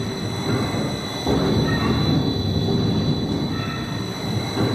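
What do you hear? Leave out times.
Cross-compound mill steam engine running, its large flywheel and spur gearing turning with a steady mechanical rumble that swells and fades in a regular rhythm. A faint steady high whine runs under it.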